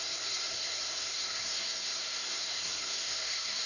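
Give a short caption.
Hardinge T42 CNC lathe running.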